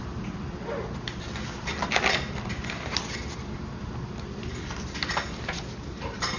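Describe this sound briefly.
Glossy paper catalogs being handled and their pages turned: several faint, short rustles and page flips.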